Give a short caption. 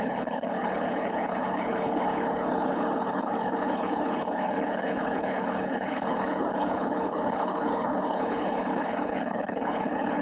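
Small motorized-bicycle engine running steadily while riding.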